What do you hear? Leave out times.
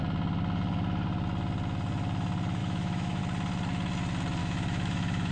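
Yanmar two-wheel hand tractor's single-cylinder diesel engine running steadily under load while plowing a flooded rice paddy.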